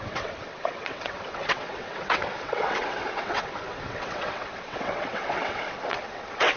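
A horse wading through a river, its legs sloshing and splashing in the water at irregular intervals, with the sharpest splash about two seconds in and two more near the end.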